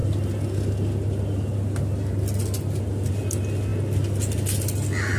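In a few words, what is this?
crow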